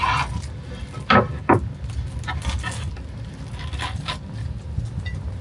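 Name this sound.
knife cutting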